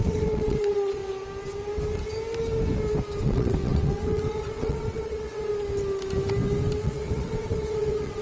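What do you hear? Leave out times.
Outdoor tornado warning siren sounding a long steady tone whose pitch wavers gently up and down, over a heavy irregular low rumble.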